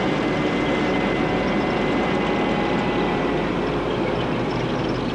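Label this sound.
vehicle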